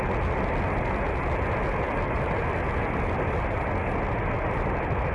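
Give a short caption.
Rockslide tumbling down a mountainside: a steady rushing roar.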